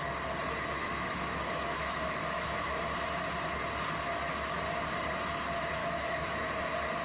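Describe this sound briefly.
Metal lathe switched on and running steadily with a constant whine, a freshly sharpened twist drill in the tailstock chuck cutting into a spinning steel bar. The drill is cutting evenly, taking equal turnings off both sides.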